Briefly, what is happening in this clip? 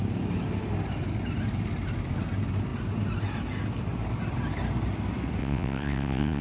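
Road traffic crossing a railway level crossing.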